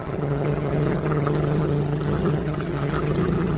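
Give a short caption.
Motorcycle engine running steadily while riding, with rise and fall in engine sound and road noise throughout.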